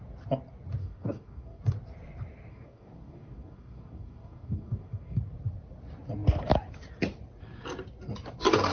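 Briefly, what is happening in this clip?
Scattered clicks and knocks of a hand working the chrome door handle of a locked Toyota Alphard.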